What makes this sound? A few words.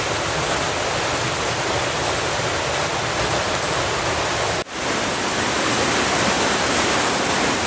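creek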